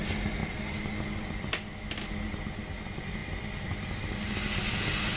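Gas stove burner running steadily under a steel saucepan of milk tea, with two sharp clicks of the stirring spoon against the pan about one and a half seconds in. The tea's bubbling hiss swells near the end as it comes up to the boil and froths.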